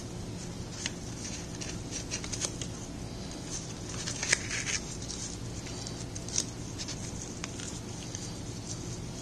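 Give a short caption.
Strips of printed paper crinkling and rustling in short, scattered crackles as they are folded and tucked around a raw stuffed chicken breast, over a faint low hum.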